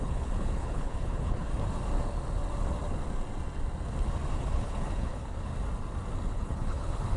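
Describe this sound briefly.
Yamaha XTZ 150's single-cylinder engine running steadily while the motorcycle is ridden, under a constant deep rumble.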